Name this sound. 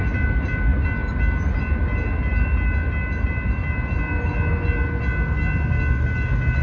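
crossing bell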